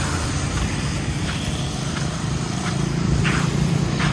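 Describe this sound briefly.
Street traffic.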